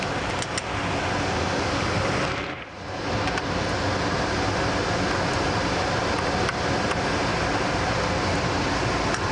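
Steady rushing fan noise that dips briefly about three seconds in, with a few faint light ticks of a small screwdriver working on a laptop hard drive's cover screws.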